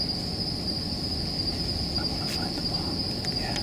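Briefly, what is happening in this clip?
A steady, unbroken high-pitched insect trill, likely crickets, with occasional faint snaps and rustles scattered through it.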